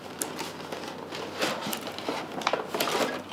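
A cardboard headphone box being opened by hand and a clear plastic packaging tray pulled out: irregular rustling, crinkling and small clicks and scrapes of cardboard and plastic, busier in the second half.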